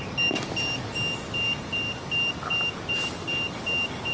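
Handheld EMF meter beeping steadily, short high beeps a little more than twice a second, the alarm set off by a reading it is picking up. A single sharp click about three quarters of half a second in.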